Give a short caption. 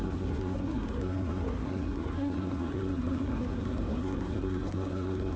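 Enstrom helicopter in flight, heard from inside the cabin: a steady, even drone of engine and rotors with a low hum.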